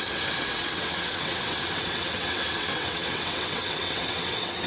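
Black & Decker electric mini chopper running steadily, its blade whirring through herbs and a little water to grind them into a green chutney paste.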